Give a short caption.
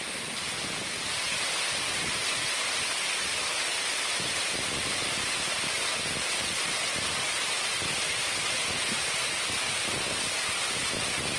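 Steady rush of wind and moving water, with wind buffeting the phone's microphone.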